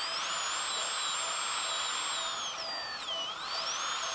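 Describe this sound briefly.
High-speed dental handpiece whining at a high pitch as it cuts a primary tooth.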